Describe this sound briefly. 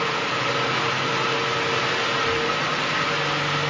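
Vacuum membrane press machinery running with a loud, steady drone and faint hum, with a few light clicks.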